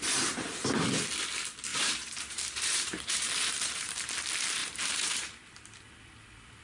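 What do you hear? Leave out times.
Unpacking a desktop computer from its cardboard box: cardboard flaps scraping, plastic bag crinkling and polystyrene packing rubbing, with scattered knocks.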